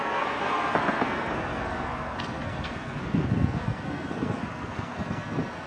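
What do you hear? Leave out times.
Road traffic.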